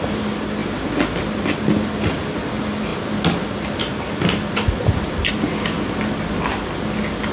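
Eating sounds, faint: scattered wet mouth clicks and smacks of chewing while fingers pick up rice from a paper wrapper, the sharpest clicks about three and a half and five and a half seconds in, over a faint steady hum.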